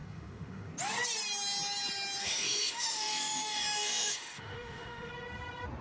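Electric hand planer spinning up with a rising whine about a second in, then running at a steady high whine while it shaves wood, for about three and a half seconds before it cuts off abruptly.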